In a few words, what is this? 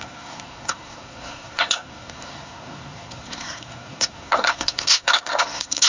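drill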